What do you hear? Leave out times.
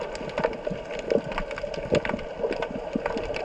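Underwater sound picked up by a GoPro in its housing: dense crackling clicks over a steady hum.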